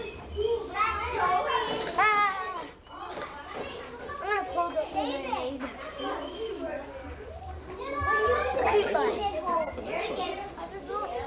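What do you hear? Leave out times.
Kindergarten children's voices chattering and calling out over one another, several high voices at once.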